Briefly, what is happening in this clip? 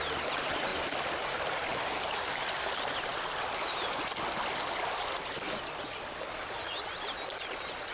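River water running steadily, with birds singing in many short chirping calls over it and a few sharp clicks.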